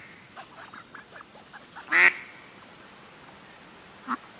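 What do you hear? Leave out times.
Domestic ducks quacking.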